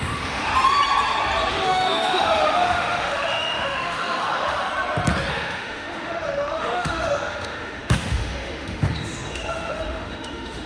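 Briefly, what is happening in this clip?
Indoor volleyball rally in an echoing gym: players shouting calls.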